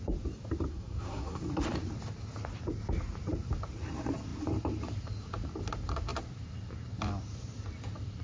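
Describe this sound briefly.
A steel pry bar levering a wooden railing board up onto hog-wire fencing: irregular knocks and clicks of metal against wood and wire throughout.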